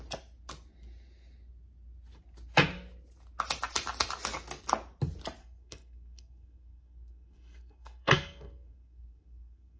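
A deck of tarot cards being shuffled and handled: scattered card snaps, a quick flurry of riffling clicks about three and a half seconds in, and two louder sharp slaps, one near the start of the flurry and one about seven and a half seconds in.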